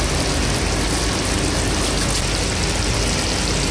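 Fish masala gravy simmering in a nonstick pan: a steady hiss with a few faint small pops.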